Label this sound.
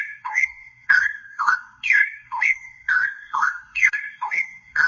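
bird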